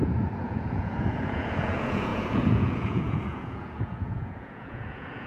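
Wind buffeting the microphone: an irregular low rumble that eases somewhat near the end.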